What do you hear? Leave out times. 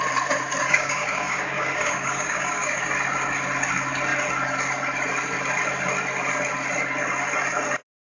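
A metal spoon clinking and scraping in a glass blender jar in short, scattered strokes.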